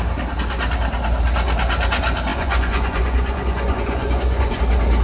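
Small handheld heat gun blowing steadily, a continuous airy hiss over a low motor hum, held close to wet acrylic paint to raise cells.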